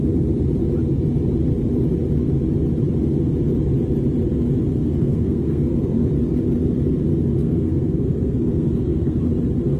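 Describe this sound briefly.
Jet airliner cabin noise in flight: a steady, deep rumble of the engines and the airflow, heard from a window seat over the wing.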